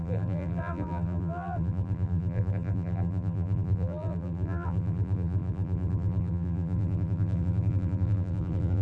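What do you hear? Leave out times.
Small fishing boat's engine running steadily at low revs while a crab net is hauled aboard by hand.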